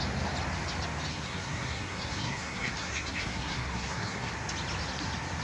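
Small birds chirping in many short, high notes over a steady low background noise.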